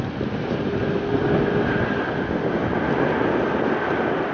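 Four-engined Airbus A340-600 jet airliner, its Rolls-Royce Trent 500 engines giving a loud, steady rumble with a faint whine through the middle.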